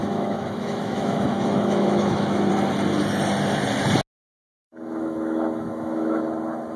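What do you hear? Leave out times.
A machine engine running steadily, growing a little louder.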